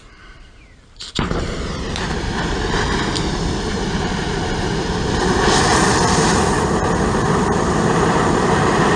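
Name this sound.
torch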